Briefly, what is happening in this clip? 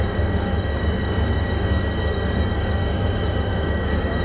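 Aircraft in flight heard from inside the cabin: a loud, steady engine drone with a deep rumble and several steady high-pitched whining tones over it.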